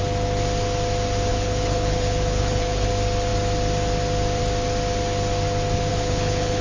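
Two steady pure tones held unchanging over a low hum and hiss.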